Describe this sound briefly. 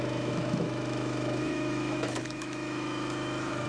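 Briggs & Stratton small gas engine on a hydraulic log splitter running steadily, with a few sharp cracks and knocks of firewood being split and handled.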